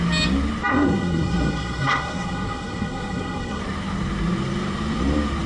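Vehicle horn giving two short toots about a second apart, the first louder, over a low steady engine hum.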